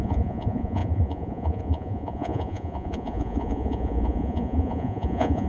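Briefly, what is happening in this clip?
Honda Civic being driven, its engine and road rumble heard from inside the cabin.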